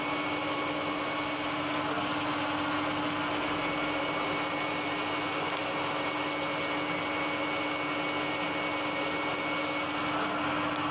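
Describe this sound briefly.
CNC lathe turning a spinning metal workpiece under flood coolant: a steady whir with a constant low hum and a high whine running through it.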